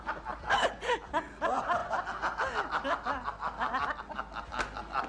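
A man and a woman laughing helplessly: a long fit of quick, repeated chuckles that thickens about one and a half seconds in and runs on without a break.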